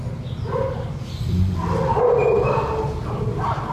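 Young puppies making a few short calls, the loudest and longest about two seconds in, with softer ones near the start and the end.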